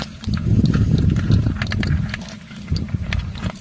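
The live catch of eels, snakes and crabs moving in a metal bucket, giving scattered light clicks and scrapes over a low rumble that is strongest in the first half.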